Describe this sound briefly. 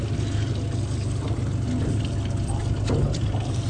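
Honda outboard motor idling steadily as a low, even hum, with a few light clicks and rustles of handling over it.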